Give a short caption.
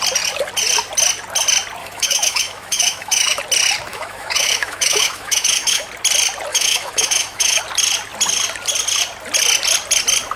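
Female pelatuk sampit, a small woodpecker, giving long runs of rapid, high-pitched chattering calls (ngecret) with only short breaks.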